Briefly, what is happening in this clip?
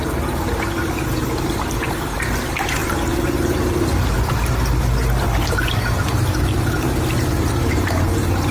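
Water sloshing and trickling as koi splash at the surface of an indoor tank, taking food from a hand, over a steady low hum.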